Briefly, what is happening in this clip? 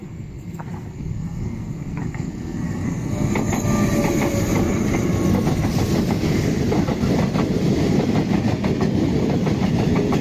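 The Transcantábrico, a locomotive-hauled train of passenger coaches, passes close by on the rails.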